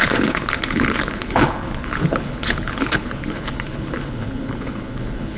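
A plastic snack-chip bag of rolled tortilla chips crinkling and rustling as a hand digs in and pulls a chip out. It is dense for the first second and a half, then comes in scattered crinkles that die away about three seconds in.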